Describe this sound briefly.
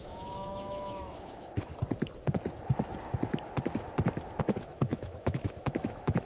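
Horses galloping over grass.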